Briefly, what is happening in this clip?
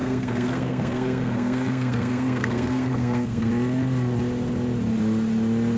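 Small pickup truck's engine held at high revs as it churns through a mud pit with its wheels spinning in the mud.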